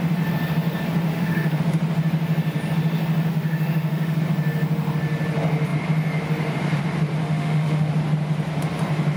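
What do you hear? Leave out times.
Steady low rumble of an E2 series Shinkansen running at speed, heard inside the passenger car.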